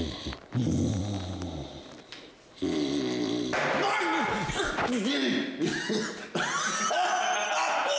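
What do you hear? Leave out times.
A man snoring loudly in deep, drawn-out stage snores, three in a row.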